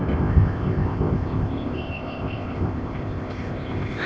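Steady low rumble of city traffic.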